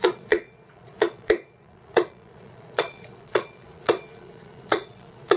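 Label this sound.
mallet and chisel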